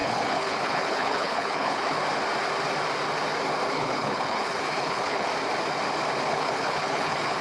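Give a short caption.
Freefall wind rushing over a skydiver's helmet-camera microphone.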